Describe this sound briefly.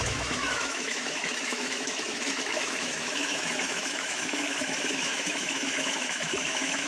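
Water gushing from a plastic pipe into a plastic bucket and overflowing onto wet concrete: a steady splashing rush. A few dull low bumps sound now and then.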